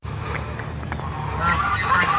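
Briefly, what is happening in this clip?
Footsteps crunching on gravel.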